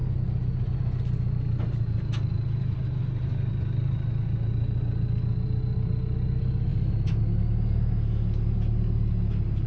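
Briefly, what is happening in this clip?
Heavily loaded Thaco Foland diesel truck running under load as it drives along a rutted dirt track: a steady low engine drone with a faint high whine that slowly rises and falls.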